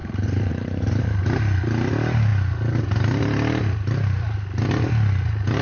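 KTM enduro dirt bike engine revving up and down in repeated bursts as the bike is ridden through a muddy stream, its rear wheel spinning and throwing up mud and water.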